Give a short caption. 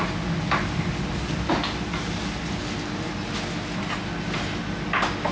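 Kitchen knife chopping shredded cabbage on a plastic cutting board.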